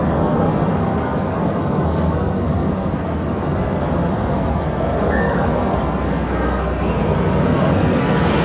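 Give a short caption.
Steady low rumble from the Cumbre Vieja eruption's lava-fountaining vents, an even roar without breaks.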